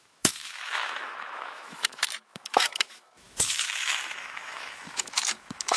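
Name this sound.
rifle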